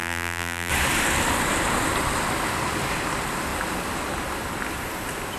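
Street traffic noise, with a vehicle passing that swells about half a second in and then fades.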